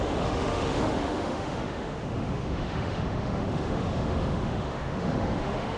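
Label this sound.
ocean surf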